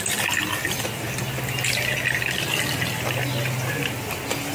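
Juice poured from a plastic bottle into a plastic cup, faint.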